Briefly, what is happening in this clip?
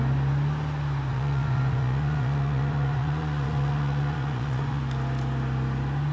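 Engine of a tracked eight-wheeled amphibious ATV running steadily at low speed, its pitch wavering slightly up and down as the machine crawls over logs.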